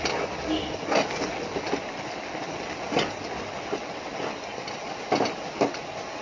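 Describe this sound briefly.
Wooden spatula stirring rice flour into boiling water in a steel pot, scraping steadily, with a few sharp knocks against the pot.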